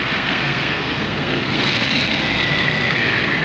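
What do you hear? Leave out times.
Douglas DC-8 jet engine starting: a rising turbine whine over a steady rush of air.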